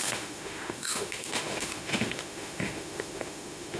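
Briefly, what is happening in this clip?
A child biting and chewing crunchy cheese snack sticks: scattered crisp crunches.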